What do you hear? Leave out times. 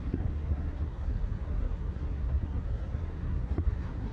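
Steady traffic noise from a multi-lane motorway: a continuous rumble of engines and tyres.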